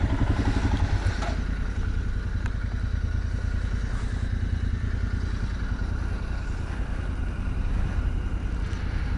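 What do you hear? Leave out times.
Royal Enfield Himalayan's single-cylinder engine running at low speed.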